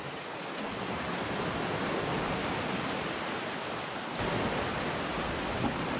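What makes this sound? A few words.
ocean surf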